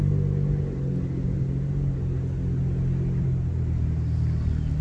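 Small air-cooled two-stroke minibike engine idling steadily at an even pitch.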